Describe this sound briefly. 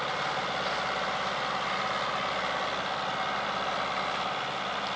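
Fiat 640 tractor's diesel engine running steadily under load as it pulls a trolley heaped with sugarcane through soft field ground.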